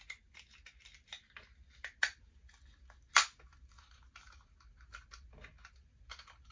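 Small plastic action-figure parts, a Masterverse Clamp Champ figure and its clamp accessory, clicking and rattling as they are handled and pushed together. There are two sharper snaps about two and three seconds in, the second the loudest.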